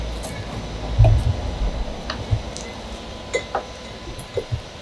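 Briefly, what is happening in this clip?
Glass bottles and glasses on a rolling wooden pallet cart clinking and ticking as it is pushed over paving, in scattered light knocks.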